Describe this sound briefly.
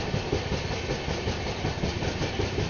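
Passenger train running along the track, heard from the coach door: a steady rumble with the wheels clattering over the rails.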